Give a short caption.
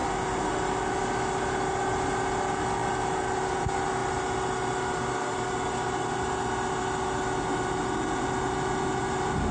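Spindle of a Milltronics Partner VM24 CNC vertical machining center (Cat-40 taper) spinning up, running at a steady speed with a steady whine.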